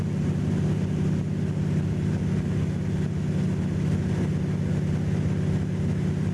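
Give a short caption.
Engine and propeller of a high-wing light aircraft droning steadily in cruise, heard inside the cabin, with an even low hum that holds constant pitch and level throughout.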